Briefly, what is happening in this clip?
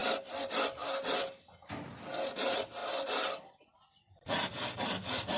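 Hand saw cutting a small piece of wood in quick back-and-forth strokes.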